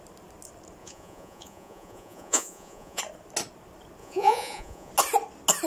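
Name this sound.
cough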